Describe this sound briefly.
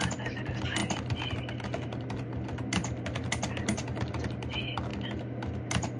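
Typing on a computer keyboard, heard through a video call.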